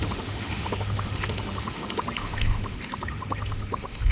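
Water lapping and splashing against a bass boat's hull in many small irregular ticks, over a steady low hum, with a low thump near the end.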